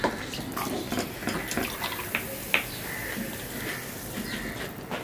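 7UP poured from a plastic bottle, a steady splash of liquid, with a couple of sharp clicks near the middle.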